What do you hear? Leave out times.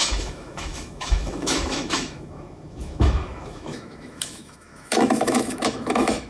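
Light clicks, taps and knocks of hands handling plugs, cords and a portable power station.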